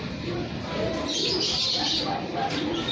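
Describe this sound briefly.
Caged racing pigeon cocks cooing softly.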